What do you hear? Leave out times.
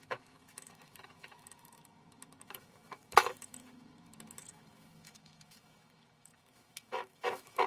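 Scattered light metallic clicks and clinks of an Allen wrench working the Allen head bolts on a stainless-steel helical pump body.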